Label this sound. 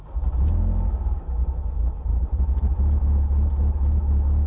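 car engine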